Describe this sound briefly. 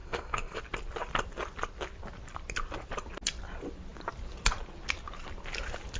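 Close-miked chewing of a mouthful of bibimbap mixed with chopped green chilies and fresh vegetables: a run of wet, crunchy mouth clicks and smacks.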